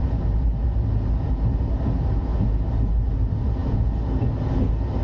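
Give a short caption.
Indian Railways express train running at speed: the coach's steady, loud low rumble on the rails.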